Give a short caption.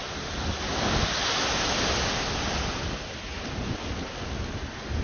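Storm waves breaking heavily against a seafront promenade.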